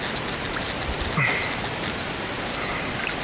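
Outdoor insect chorus: a steady thin high-pitched drone with faint ticking over it, the drone dropping out near the end. One short faint sound about a second in.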